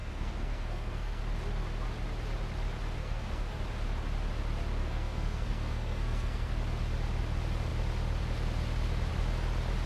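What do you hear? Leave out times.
A 4x4's engine running steadily while the vehicle ploughs through deep floodwater, its bow wave rushing and splashing.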